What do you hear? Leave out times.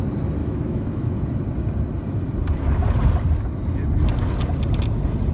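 Airbus A350-900 cabin noise during the landing: a steady low rumble of engines and airflow.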